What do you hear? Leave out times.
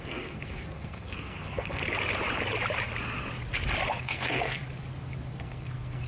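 Splashing and sloshing in shallow muddy water as a hooked brown bullhead is dragged through the shallows and grabbed by hand.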